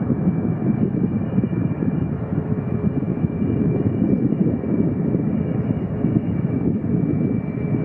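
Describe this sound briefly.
Boeing 737-8 MAX's CFM LEAP-1B turbofan engines running at taxi power: a steady rumble with a high, steady whine over it.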